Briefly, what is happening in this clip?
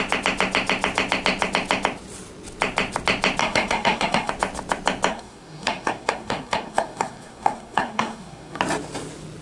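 Kitchen knife dicing peeled zucchini on a wooden cutting board.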